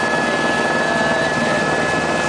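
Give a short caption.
Helicopter running, heard from inside the cabin: a loud, steady hum with a high, steady whine over it.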